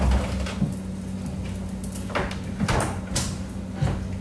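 A few light knocks and taps of items being handled and set down on a kitchen counter, over a steady low hum.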